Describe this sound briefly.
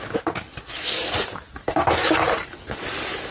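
Cardboard punchboard sheets from a board game being handled: irregular rustling and sliding of cardboard with a few light knocks.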